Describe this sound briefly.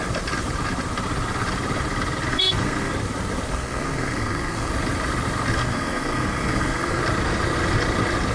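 Suzuki Gixxer single-cylinder motorcycle engine running steadily at low speed over a rough dirt lane, with a steady mix of engine and road noise.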